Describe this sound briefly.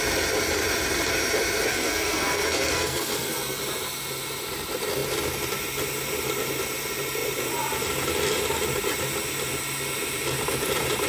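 Kidoodle MiniBox A1 kids' 3D printer running.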